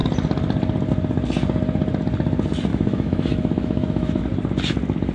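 Small boat engine running steadily with a fast, even putter. A few short, high sounds break through over it.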